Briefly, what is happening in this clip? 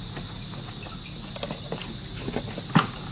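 Irregular clicks, knocks and scrapes as hands work the plastic fuel pump module loose from the fuel tank opening and lift it out.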